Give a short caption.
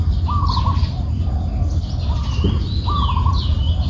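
Several birds calling.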